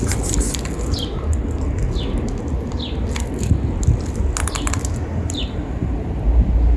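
Kittens eating from a bowl, with clusters of sharp clicking crunches, while a small bird repeats a short falling chirp about once a second. A low rumble swells near the end.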